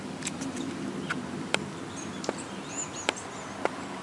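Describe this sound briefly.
Birds chirping in the background with scattered light clicks.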